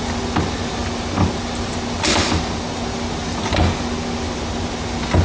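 A hand cutter shortening a rubber coolant hose: five sharp snaps, a second or so apart, as the blade bites through, the middle two loudest.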